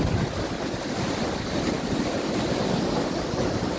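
Sea surf washing and breaking over rocks in a steady wash of noise, with wind rumbling on the microphone.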